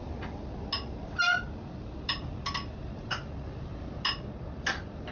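A series of light ringing clinks, like china or glass being tapped, about nine at irregular intervals, the loudest about one and a half seconds in, over a steady low background hiss.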